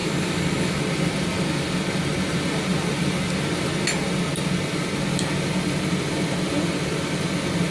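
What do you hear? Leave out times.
A steady mechanical whir in the kitchen, even and unchanging.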